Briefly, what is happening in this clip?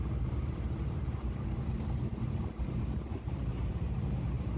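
Ferry boat's engine running steadily with a low hum, over a constant rushing noise.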